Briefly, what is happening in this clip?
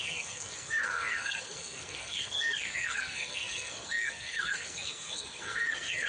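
Many birds calling, a dense chorus of short, hooked chirps repeated again and again, over a faint steady high-pitched hum.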